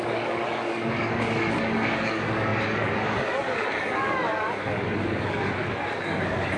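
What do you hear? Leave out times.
Steady low drone of heavy engines, with people's voices over it.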